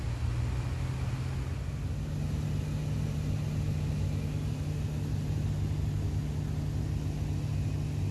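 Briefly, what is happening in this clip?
Light aircraft's piston engine and propeller running steadily at cruise power, heard from on board the plane.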